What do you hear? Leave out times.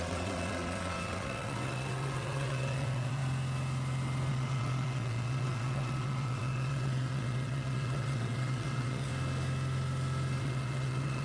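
The single Yamaha ME420STI diesel engine of a Hardy 24 fishing boat running steadily at cruising speed, about 21 knots: a loud, even drone over the rush of water along the hull.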